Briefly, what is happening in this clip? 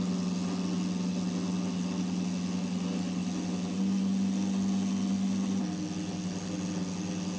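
CNC router engraving text with a V-bit: a steady machine whine from the spindle and drive motors, its pitch stepping up and down a few times as the cutter changes course along the letters.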